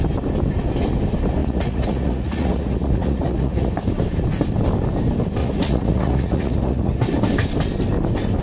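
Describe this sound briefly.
A passenger train coach running at speed, heard from its open door: the wheels on the rails make a steady, loud rumble with scattered sharp clicks.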